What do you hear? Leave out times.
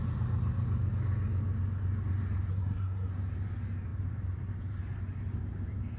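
BNSF freight train's diesel locomotive air horn sounding a short blast.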